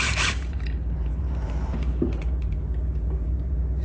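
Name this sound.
light switch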